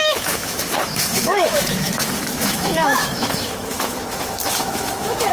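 High-pitched children's voices calling out wordlessly: one long call at the start, then shorter ones, over footsteps on a dirt trail.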